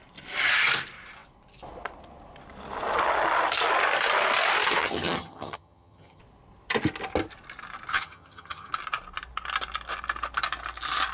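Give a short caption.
Plastic toy ambulances clattering and clicking against each other and the cardboard box as they are picked out and handled, with a few longer rushing noises among the clacks.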